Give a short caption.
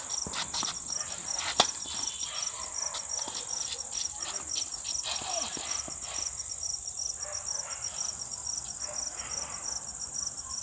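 Night insects trilling in a steady, evenly pulsing high chirp.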